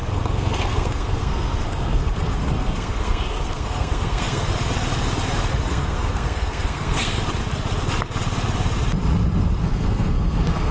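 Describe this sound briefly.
Steady wind rush and road noise on a moving motorcycle, with its engine running underneath.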